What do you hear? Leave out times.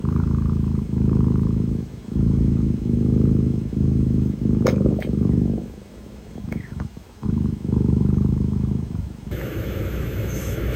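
British Shorthair cat purring close by.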